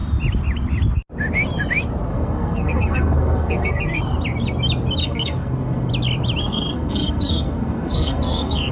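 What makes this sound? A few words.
mockingbird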